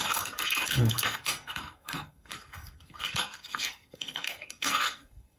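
Small hard-plastic toy shooter parts clicking and knocking as they are handled and pushed together, an irregular run of sharp clicks that stops about five seconds in.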